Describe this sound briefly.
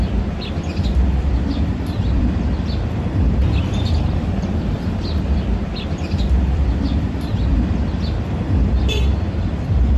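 Stick (SMAW) welding arc crackling and hissing steadily as a bead is run along a horizontal joint between two upright steel plates.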